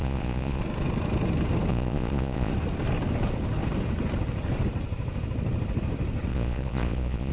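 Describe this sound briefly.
Maxi scooter's single-cylinder engine running at low revs while the scooter rolls slowly: a steady low rumble with a constant tone above it.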